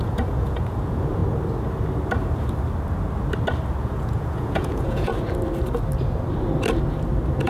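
Knife whittling a piece of wood, the blade cutting into the grain with about six sharp clicks at uneven intervals, the loudest about halfway through.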